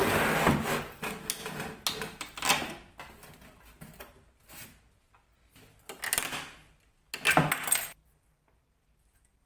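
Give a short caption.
End-cutting pincers working old rusty nails out of a wooden suitcase's corner: irregular scraping and metallic clinking with wood creaking.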